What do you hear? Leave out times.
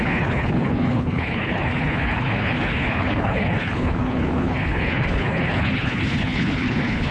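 Suzuki GSX-R1000 sportbike being ridden at speed: loud, steady wind rush over the microphone with the engine's drone underneath.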